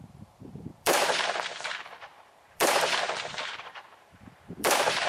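Three single shots from a 5.56 mm AR-15 fitted with a muzzle compensator, fired about two seconds apart, each sharp crack followed by an echo that fades over a second or more.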